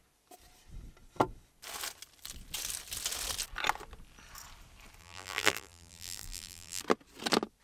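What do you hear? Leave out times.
Handling and rummaging noises.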